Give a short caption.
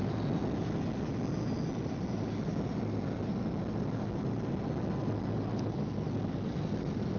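Steady cabin noise of a Boeing 737 airliner on its landing approach: jet engines and rushing airflow heard from inside the cabin, with a faint steady whine above the low rumble.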